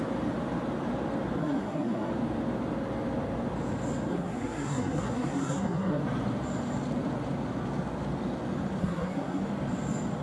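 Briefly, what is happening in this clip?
Hitachi ZX135US hydraulic excavator's diesel engine running steadily under load, with hydraulic whine, as it lifts a bucket of wet river sediment and swings it over to load a carrier dump.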